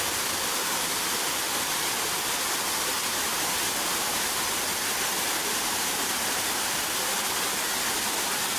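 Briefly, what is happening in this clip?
Waterfall pouring steadily down a rock face into a pool: an even, hissing rush of water, more bright than deep.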